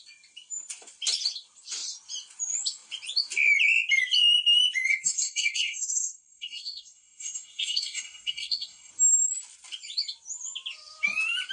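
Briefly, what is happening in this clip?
Blackbirds and other songbirds singing together: a busy run of overlapping chirps and short whistled phrases with hardly a pause.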